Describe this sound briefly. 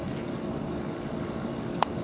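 A cat eating food from a bowl, faint chewing ticks and smacks.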